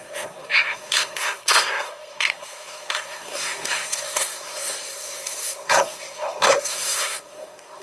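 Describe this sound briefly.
Irregular scraping, rubbing and sharp knocks from hand work.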